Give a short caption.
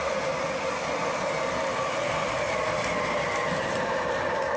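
Menards O-gauge Santa Fe F-unit model locomotive running on tubular three-rail track with its coaches: a steady electric motor hum and wheel noise.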